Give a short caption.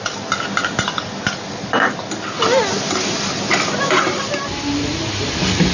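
A metal spoon scraping and clinking against a metal pot as grated carrot and potato are scraped in from a bowl and stirred into sautéing liver and ground chicken, over a steady sizzle of frying.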